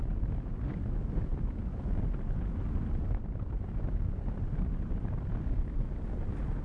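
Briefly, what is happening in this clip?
Airflow buffeting the GoPro microphone on a flying Easystar 2 model plane: a steady, rough rumble of wind noise with no clear motor tone.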